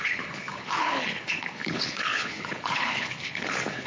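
Pickleball rally: paddles striking a plastic pickleball in a quick exchange of sharp pops, roughly one every half second to a second, with sneakers squeaking on the hard court between the hits.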